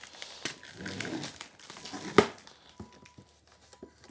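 Hands handling and cutting open a shrink-wrapped cardboard box: plastic wrap rustling and scattered light taps, with one sharp click about two and a half seconds in.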